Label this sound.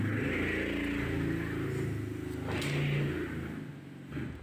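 vehicle engine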